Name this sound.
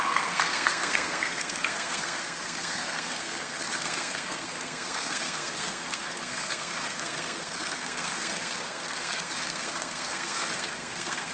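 applause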